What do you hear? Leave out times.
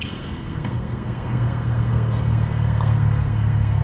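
Tennis balls being struck by rackets and bouncing on a hard court during a rally.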